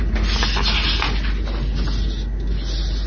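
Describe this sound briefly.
Hands rubbing, smoothing and turning the pages of an Amazon Basics paper notebook: scattered soft paper rustles, swishes and light taps over a low steady hum.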